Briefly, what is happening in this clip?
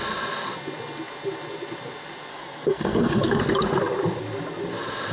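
Scuba diver breathing through a regulator underwater.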